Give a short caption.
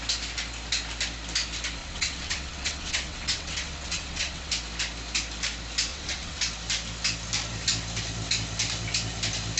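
Electric stone flour mill (atta chakki) with a 25 HP motor and 30-inch grinding stones running.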